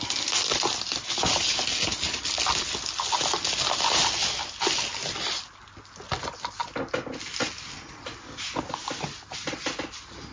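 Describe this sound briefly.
Bubble wrap being torn and crinkled off a small boxed item.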